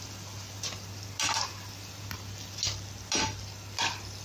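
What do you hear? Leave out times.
A wooden spoon knocking against the side of a metal cooking pot while stirring pakoras into kadhi.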